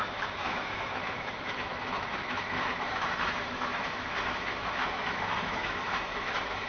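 HO-scale Roco model train (the RRF 4401 locomotive with coaches) running over track and turnouts, heard as faint irregular clicking of wheels over rail joints.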